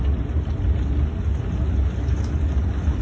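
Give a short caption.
Severe thunderstorm wind and rain heard from inside a classroom.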